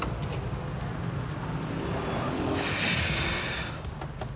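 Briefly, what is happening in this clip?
Car engine heard from inside the cabin.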